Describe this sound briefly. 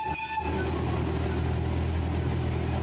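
Chance Rides miniature park train running along its track, heard from on board: a steady low engine hum over running noise.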